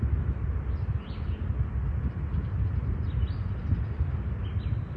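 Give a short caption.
Songbirds chirping, several short high calls scattered through, over a low steady rumble of freight cars rolling past in the distance.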